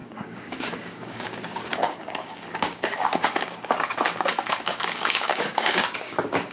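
A small cardboard blind box being handled and opened by hand: a rapid run of small clicks, scrapes and crackles as the card flaps are pried open.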